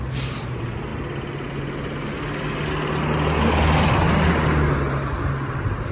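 A car driving past on a street, engine hum and tyre noise growing louder to a peak about three and a half seconds in, then fading as it moves away.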